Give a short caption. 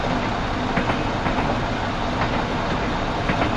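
Class 172 Turbostar diesel multiple unit running, a steady rumble of the moving train.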